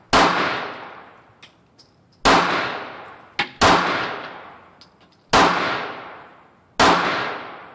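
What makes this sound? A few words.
pistol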